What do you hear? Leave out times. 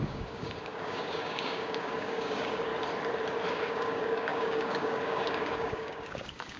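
Wind rushing over the camera microphone while riding a bicycle along a road.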